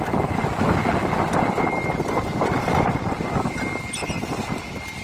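Diesel walk-behind concrete saw running while its blade wet-cuts a concrete slab: a steady engine drone with a faint, thin whine from the blade.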